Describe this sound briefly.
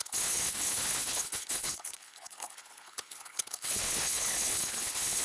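Cordless angle grinder grinding the cut ends of steel tubing, a steady grind.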